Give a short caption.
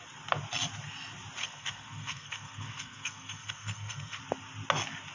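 Chef's knife mincing onion on a plastic cutting board.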